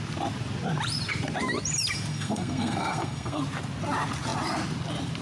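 Long-tailed macaques calling: high, rising shrieks a second or so in, followed by a run of short calls.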